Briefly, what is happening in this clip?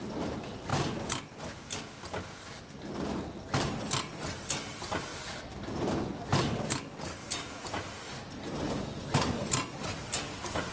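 Microwave popcorn bag packing machine running.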